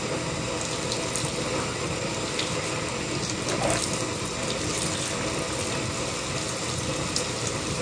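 Soapy kitchen sponge squeezed over a sink full of suds, water streaming and trickling from it into the foamy water, with small scattered crackles.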